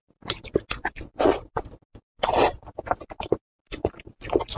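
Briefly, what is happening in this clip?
Close-miked eating: slurping spicy fire-chicken instant noodles and chewing, in irregular bursts with short pauses.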